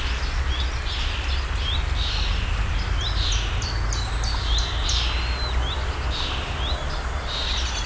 Eiche, Ahrensfelde, Germany - Grenzteich, pond ambience
ambience heard within a swampy area, call of a cuckoo (Kuckuck)
(SD702, DPA4060)